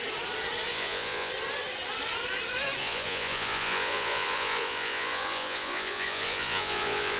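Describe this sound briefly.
Several 1/8-scale nitro RC cars racing, their small nitro engines running at high revs. Many overlapping whines rise and fall continuously as the cars accelerate and lift off for corners.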